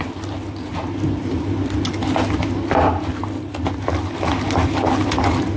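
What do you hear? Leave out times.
Hand kneading raw chicken leg pieces in a thick, wet spice-and-flour marinade in a plastic bowl: soft squelching and slapping, with a few louder squishes. A steady low hum sits underneath.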